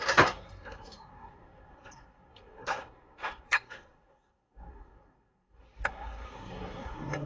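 Sharp metal clinks and taps of a bolt and thick washer being fitted to the gearshift finger in an aluminium motorcycle crankcase, then a socket T-wrench set on the bolt and turned with a rasping scrape. A cluster of clicks comes right at the start and a few single clicks about two and a half and three and a half seconds in.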